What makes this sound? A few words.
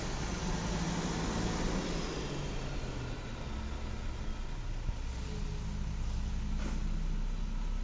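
music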